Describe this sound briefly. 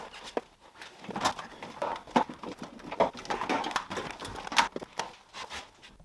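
Hands working in a car's engine bay: an irregular run of clicks, knocks and rustling as the wiring loom and its connectors are handled and pulled through.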